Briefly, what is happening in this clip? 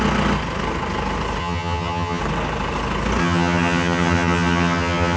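Cummins 4BT four-cylinder turbo diesel in a 1982 Ford F-150 idling steadily.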